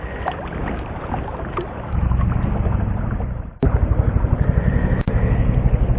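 Rushing stream water with wind buffeting the camera microphone. The low rumble grows heavier about two seconds in and cuts out briefly twice.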